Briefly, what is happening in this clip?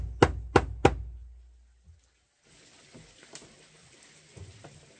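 Hammering on wood.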